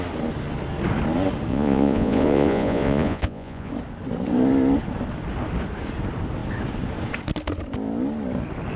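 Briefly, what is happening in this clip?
Two-stroke KTM EXC 300 enduro motorcycle engine revving up and down under the rider's throttle, its pitch rising and falling in repeated surges.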